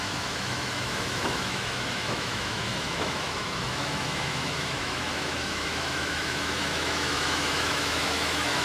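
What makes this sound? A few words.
ambient noise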